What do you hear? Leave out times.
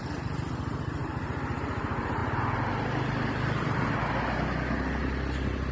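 Motorcycle engine running while riding along a road, with wind rushing over the microphone.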